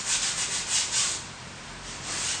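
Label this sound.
paintbrush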